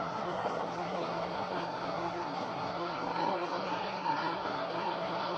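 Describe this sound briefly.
Electric feed pellet mill running steadily under load, a constant motor-and-die drone as pellets are pressed out of the die and down the discharge chute.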